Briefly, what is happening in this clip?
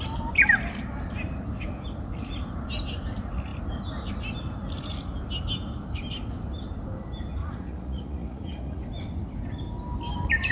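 Wild birds calling.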